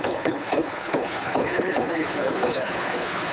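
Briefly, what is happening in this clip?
Butcher's cleaver chopping mutton on a wooden tree-stump chopping block.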